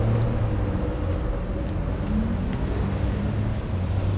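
Road traffic passing close by: motor vehicles driving on the road, a steady low engine hum.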